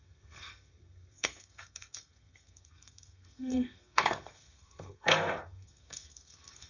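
Light clicks and taps of makeup products and tools being handled. Around the middle there is a short hum and two louder breathy rustles.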